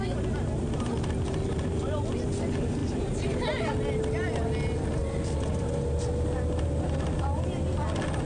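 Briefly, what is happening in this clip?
Nissan Diesel RM bus's FE6E 6.9-litre six-cylinder diesel heard from inside the cabin, pulling away with its pitch rising.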